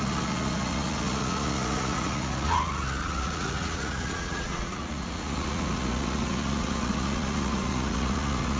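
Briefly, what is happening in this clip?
Norwood portable bandsaw mill running, its engine steady under load and the band blade hissing through a log.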